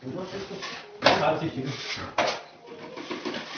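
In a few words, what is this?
trowel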